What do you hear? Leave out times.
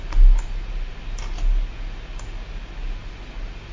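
Several sharp computer mouse clicks, some in quick pairs, over a low steady hum.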